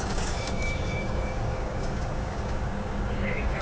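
Inside a city bus under way: steady low engine and road rumble, with a faint thin tone about half a second in.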